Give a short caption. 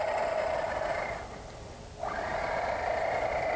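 Traxxas Slash 4x4 RC truck's Velineon brushless motor and drivetrain whining steadily as the truck drives across ice.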